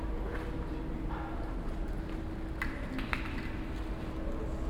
Truro, Cornwall, UK - Inside Truro Cathedral
Footsteps inside Truro Cathedral recorded binaurally.